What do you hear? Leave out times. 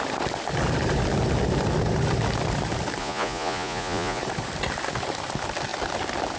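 Open wood fire burning under a covered cooking pot: a steady hiss with scattered small crackles.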